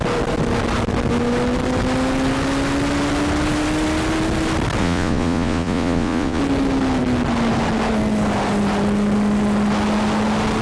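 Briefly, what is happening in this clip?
Racing sidecar outfit's engine running hard on a circuit, heard onboard over heavy wind noise.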